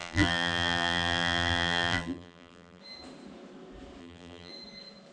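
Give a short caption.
A knock as the CineLog35 cinewhoop drone comes to rest.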